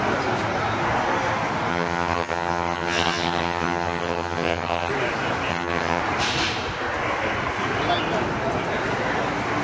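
Steady outdoor background noise like passing traffic, with indistinct voices. There is a short hiss about three seconds in and another past six seconds.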